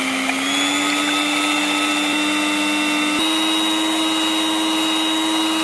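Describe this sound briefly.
Electric hand mixer whisking egg whites into foam in a glass bowl.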